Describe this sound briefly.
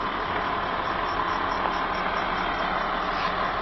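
School bus engine idling with a steady, even hum.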